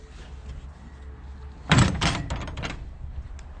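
Wooden shed door being pushed shut, a cluster of loud bangs and rattles of the boards about two seconds in.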